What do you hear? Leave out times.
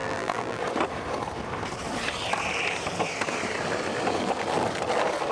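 Skateboard wheels rolling on concrete.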